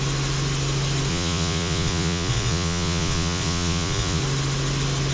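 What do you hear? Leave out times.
Helicopter in flight, its engine and rotors running at a steady loud drone: a constant low hum over an even rushing noise, with no change in pitch or level.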